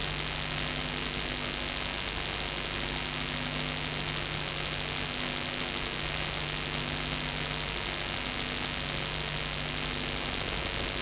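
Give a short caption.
Steady low electrical mains hum with faint hiss, with faint low tones pulsing on and off; nothing of the filmed scenes is heard.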